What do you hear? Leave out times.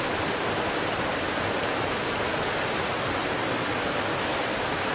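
Steady, unbroken rush of a waterfall's falling water.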